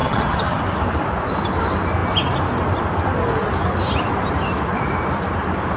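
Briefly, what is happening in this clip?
Scattered short, high bird chirps and calls over a steady outdoor background hiss.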